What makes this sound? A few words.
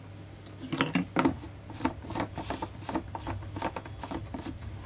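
plastic housing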